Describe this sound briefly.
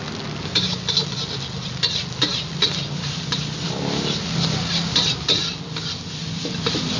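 Rice sizzling in a hot wok while a metal spatula stirs and scrapes it against the pan, with many quick sharp scraping strokes.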